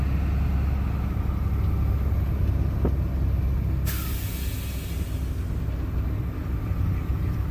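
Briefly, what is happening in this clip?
A big truck's engine and drivetrain drone steadily while it is driven slowly along a narrow country road, heard inside the cab.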